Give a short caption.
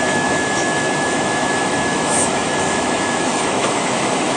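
Steady engine and airflow noise heard from a window seat inside an Airbus A320 cabin, its engines IAE V2527-A5 turbofans.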